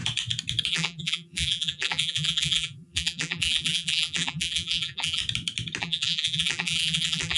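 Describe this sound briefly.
Continuous fast typing on a NEO Keys Palette Carbon G67 custom mechanical keyboard with lubed Cherry MX Black Hyperglide linear switches on a carbon fiber plate, under PolyCaps keycaps. It is a dense run of keystroke clicks with a few brief pauses. The builder finds the carbon fiber case and plate mute the switches' higher-pitched clack.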